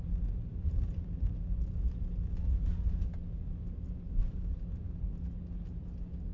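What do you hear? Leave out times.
Airbus A320 cabin noise on the ground just after landing: a low rumble of engines and wheels with a steady hum, slowly fading as the aircraft slows. A few knocks and rattles sound through it.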